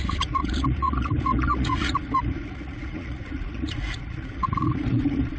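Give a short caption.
Tawny owls in a nest box giving short, high-pitched calls.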